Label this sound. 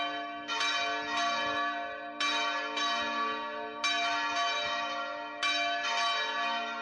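church bell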